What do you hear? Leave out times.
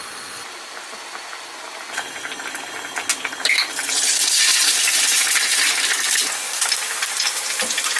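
Broth pouring into a saucepan.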